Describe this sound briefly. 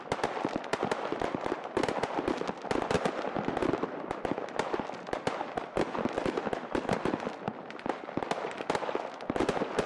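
Consumer aerial fireworks going off in a rapid, unbroken stream of overlapping bangs and crackles, many shots at once.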